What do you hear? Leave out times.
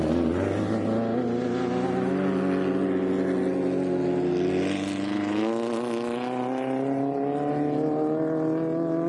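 Off-road race vehicle engines at high revs, passing and accelerating.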